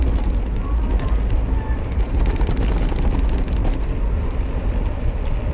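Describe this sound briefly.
Steady wind rushing over the microphone of a camera on a moving bicycle, a constant low rumble with no break.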